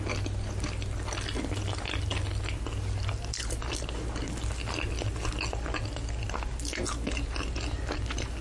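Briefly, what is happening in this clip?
Close-miked mouth sounds of eating soft bread: bites and chewing with irregular wet smacks and clicks, over a steady low hum.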